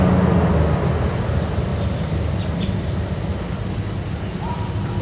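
Steady, high-pitched chorus of crickets and other insects in the field, with a low rumble that fades over the first second or two.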